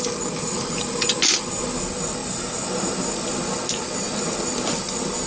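Live blue crabs dropped into a perforated aluminium fryer basket: a few short clacks as they land, the loudest about one and a half seconds in, over a steady hiss.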